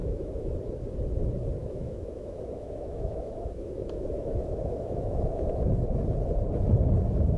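Low, steady rumbling wind ambience with no howling, swelling a little about two-thirds of the way through.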